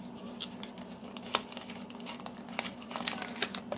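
A folded paper warning leaflet being unfolded by hand: faint, scattered paper crinkles and crackles, coming thicker in the second half.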